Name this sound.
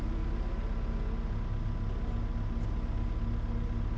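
backup alarm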